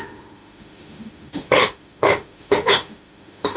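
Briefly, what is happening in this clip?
A metal fork scraping grated cheese off a wooden cutting board and a glass mixing bowl taking the knocks. It comes as a series of irregular short scrapes and taps.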